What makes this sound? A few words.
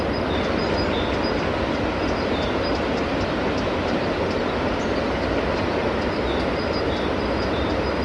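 ambient noise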